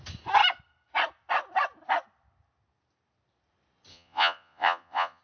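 Dog barking from a wire crate: a quick run of about five sharp barks, a pause of about two seconds, then another run of four.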